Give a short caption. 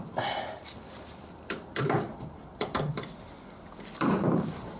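Scattered clicks and knocks of gloved hands working at a diesel fuel filter head, disconnecting the fuel hose to the injection pump.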